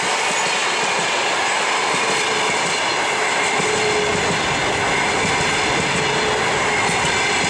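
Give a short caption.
EP1M electric locomotive and a long train of passenger coaches running past close by.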